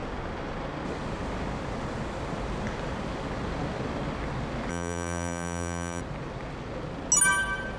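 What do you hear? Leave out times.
Steady background noise of a parking lot with vehicles around.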